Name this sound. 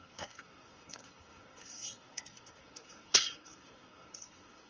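footsteps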